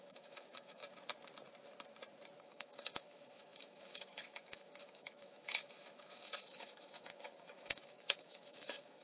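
Craft knife scraping label and glue off a clear plastic soda-bottle strip: faint, irregular scratches and small clicks.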